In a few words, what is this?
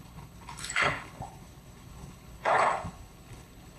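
kitchen items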